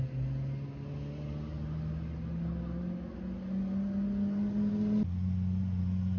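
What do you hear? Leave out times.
Lamborghini Aventador SVJ's naturally aspirated V12 running at low speed, its pitch rising several times as it revs and accelerates, with a few abrupt changes in level and pitch.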